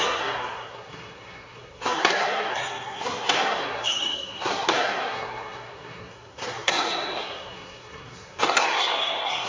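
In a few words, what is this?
squash ball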